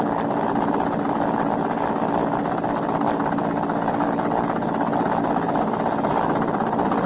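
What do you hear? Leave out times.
Mi-8 helicopter's twin turboshaft engines and main rotor running steadily and loudly as it descends and hovers low to land, a dense rushing noise with a steady hum of several tones beneath it.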